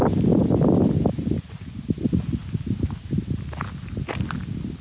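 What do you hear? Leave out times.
Footsteps on gravel as a handheld phone camera is carried.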